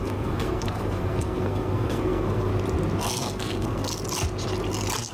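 Close-up crunching of an oven-baked fried onion ring being bitten and chewed, with several crisp crunches from about two and a half seconds in.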